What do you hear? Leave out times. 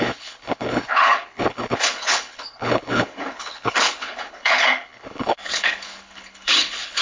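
Steel glassworking tools clanking.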